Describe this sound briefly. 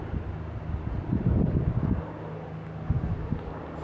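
Ping G25 hybrid golf club striking a ball off the tee.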